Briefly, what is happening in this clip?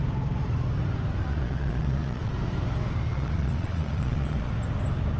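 Motorbike being ridden through city traffic: a steady low engine and road rumble with passing scooters and cars.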